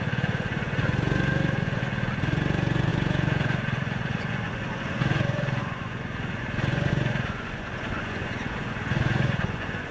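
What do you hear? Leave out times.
Go-kart engine running at speed, heard from onboard the kart, its pitch rising and falling as it speeds up and eases off through the corners.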